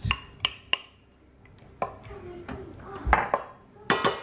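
Sautéed mushrooms being scraped out of a pan into a stainless steel pressure-cooker inner pot with a wooden spatula: a run of clinks and knocks of pan and spatula against the metal pot. There are a few light taps at first and the loudest knocks near the end, which ring briefly.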